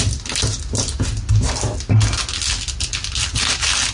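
Paper rustling and crinkling as hands press, rub and shift pieces of paper on a journal page, a run of short scratchy strokes.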